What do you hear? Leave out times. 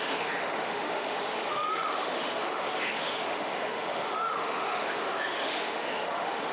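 Outdoor ambience of birdsong over a steady high insect hum.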